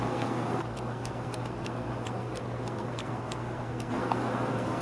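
Film-advance knob of a Yashica 44LM twin-lens reflex ratcheting as 127 roll film is wound on toward frame one: a run of light, sharp clicks, a few each second, over a low steady hum.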